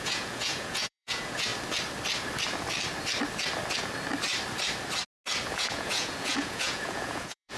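Rapid rasping strokes of a hand-stripping tool drawn through a Border Terrier's harsh wiry coat, about three strokes a second, with the sound cutting out briefly three times.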